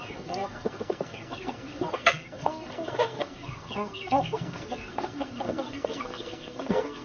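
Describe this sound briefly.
A flock of chickens clucking continually as they feed, with several sharp clicks among the calls.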